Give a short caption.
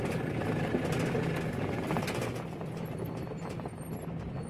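Engine running at a steady pitch.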